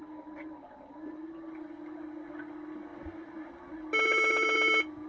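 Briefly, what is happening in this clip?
Underwater pool ambience with a steady, slightly wavering hum.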